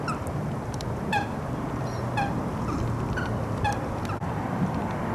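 Waterbirds calling: about nine short, sharp pitched notes, each bending slightly downward, spread over a few seconds above a low steady background hum.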